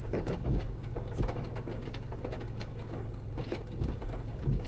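Rain pattering on a car heard from inside the cabin, with a steady low hum and a few soft thumps.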